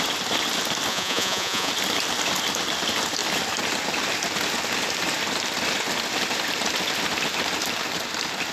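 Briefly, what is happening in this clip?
Heavy rain falling steadily: an even hiss with scattered drops ticking close by.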